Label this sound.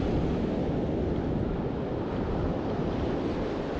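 surf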